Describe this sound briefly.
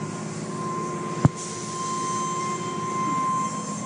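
Automatic car wash machinery heard from inside the car: water spray and cloth strips washing over the glass over a steady machine hum.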